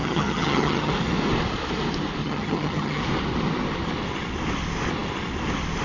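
Wind buffeting the microphone in a steady low rush, mixed with the churning and splashing of Spouter Geyser's boiling pool.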